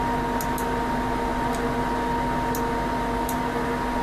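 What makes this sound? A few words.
mouse click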